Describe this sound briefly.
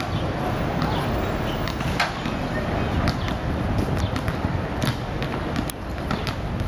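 Balls bouncing on a hard outdoor court: irregular sharp smacks of basketballs hitting the pavement and a tennis ball thrown against a wall, over a steady hum of city noise with voices.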